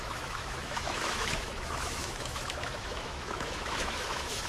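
Steady rush of a stream running high and fast, with a low rumble underneath and a few faint clicks.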